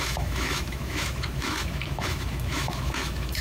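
Close-up chewing of a mouthful of Frosted Flakes with crispy cinnamon basketball puffs in milk: irregular quick crunches. A few light clinks, like a spoon touching a glass jar, come between them.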